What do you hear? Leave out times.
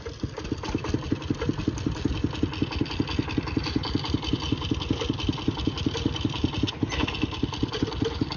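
Single-cylinder diesel engine of a công nông farm cart chugging with a steady, even beat under load as it tows a loaded dump truck on a cable.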